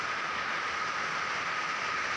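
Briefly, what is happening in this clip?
Heavy rain falling steadily in a dense hiss, with scattered sharp clicks of drops striking close by.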